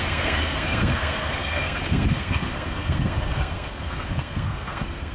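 Loaded coal train rolling by on the main line, a steady rumble of wheels on rail with irregular low thumps, the strongest about two seconds in.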